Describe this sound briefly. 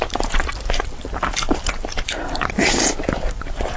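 Close-miked chewing and wet mouth sounds of a person eating braised pork belly and rice: a steady run of irregular smacks and short clicks.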